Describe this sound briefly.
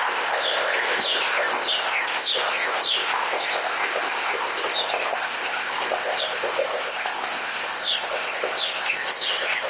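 Shallow trout stream's water running and trickling steadily. Over it, songbirds call.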